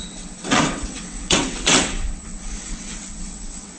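A cover panel on a crossbar telephone switch's equipment bay being opened by hand: a short slide, then two sharp clacks less than half a second apart, over a faint steady hum.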